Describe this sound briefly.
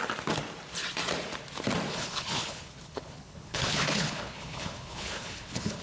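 Clear plastic stretch wrap around a pallet of boxes being slit with a knife and pulled off by hand, crinkling and crackling irregularly.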